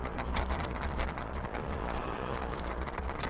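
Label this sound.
wind noise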